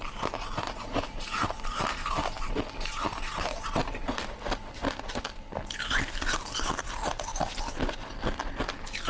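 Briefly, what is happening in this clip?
Crunching and chewing of powdery frost ice, many sharp irregular crunches.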